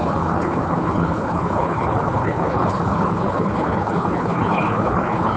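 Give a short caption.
Steady outdoor background noise with a few faint, short bird chirps scattered through it.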